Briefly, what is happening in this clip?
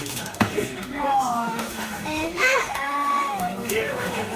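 Small plastic LEGO bricks clattering and clicking as a child's hands rummage through a plastic bag full of them.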